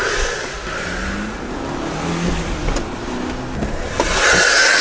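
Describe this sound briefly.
Audi S3's turbocharged four-cylinder engine running under way, heard from inside the cabin, its pitch rising and falling with the throttle.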